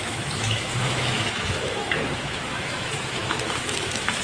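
Batter-dipped bread rolls frying in hot oil in a pan: a steady sizzle with a few faint crackles.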